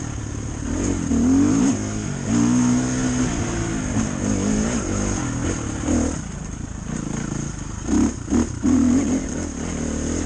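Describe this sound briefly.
Dirt bike engine under load on a trail ride, revving up and dropping back again and again as the throttle is worked.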